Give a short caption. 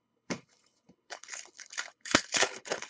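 Trading cards and a foil pack wrapper being handled: scattered short rustles and card clicks.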